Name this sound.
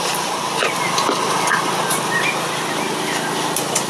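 monkey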